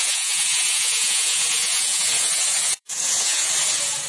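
Water hitting a hot wok of fried vegetables, hissing loudly as it flashes to steam. About three seconds in the sound cuts off abruptly, then comes back as a softer simmering hiss.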